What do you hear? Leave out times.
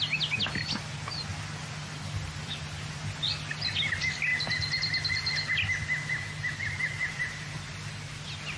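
Songbirds singing in short bursts.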